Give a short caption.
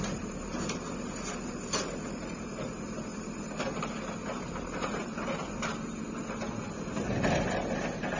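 JCB 4CX backhoe loader's diesel engine running steadily while it loads a steel tipper truck. Several loud crashing clatters break in as rock and earth are dumped from the backhoe bucket into the truck's bed.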